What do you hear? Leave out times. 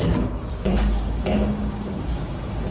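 Scattered knocks, clunks and scrapes of window-fitting work as the glass pane and its frame are handled and shifted.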